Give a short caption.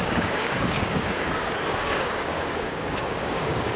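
Whitewater rushing and churning in a rapids-ride channel around the moving raft, a steady loud rush that swells and eases, with wind buffeting the microphone.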